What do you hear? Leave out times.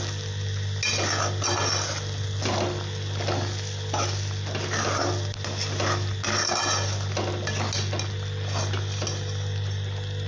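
Steel spatula stirring and scraping thick masala gravy in a steel pot as it fries with a faint sizzle.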